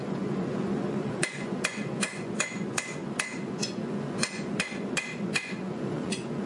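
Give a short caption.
Hand hammer striking a red-hot bar of 1095 high-carbon steel on an anvil, forging a knife blade.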